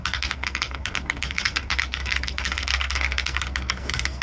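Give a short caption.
Fast, continuous typing on an Owlab Link65 custom mechanical keyboard: a dense stream of key clacks, broken by a few brief pauses.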